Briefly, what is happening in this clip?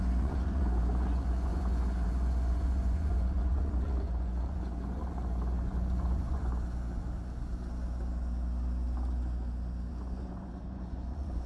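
Kioti CK35 compact tractor's three-cylinder diesel engine running steadily while a rear-mounted Kersten rotary sweeper brush works over the dirt yard.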